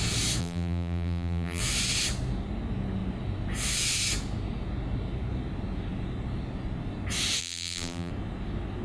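Owl giving four short, hoarse, hissing screech calls, each about half a second long, spaced unevenly, with the last two the loudest. Beneath them runs a steady low rumble.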